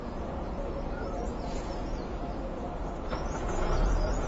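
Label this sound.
bird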